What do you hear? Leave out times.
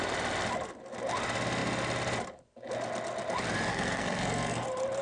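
Juki sewing machine stitching a seam through quilt-block fabric.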